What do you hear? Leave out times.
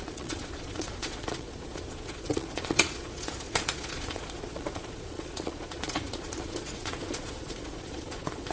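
Omelette frying in a non-stick pan, puffed up by hot air trapped under the egg: scattered, irregular crackles and pops over a faint steady hum.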